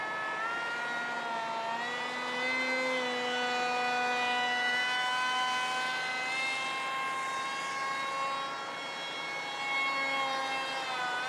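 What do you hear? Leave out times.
Radio-controlled model Alpha Jet whining in flight.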